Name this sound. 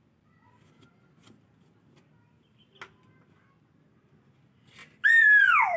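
child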